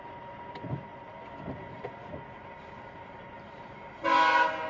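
A CSX freight locomotive's multi-note air horn sounds one short blast about four seconds in, under a second long.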